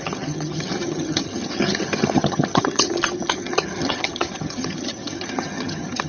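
Newborn puppies suckling at their mother: a quick run of small wet clicks and smacks from about two to four and a half seconds in, with soft rustling of fur.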